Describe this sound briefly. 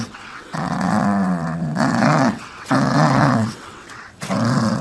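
Pug puppy growling in play during a tug-of-war with a plush toy.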